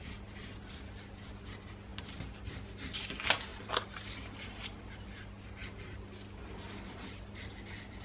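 Pencil scratching faintly on cardboard as it traces around a paper template, with a few louder strokes about two to three and a half seconds in.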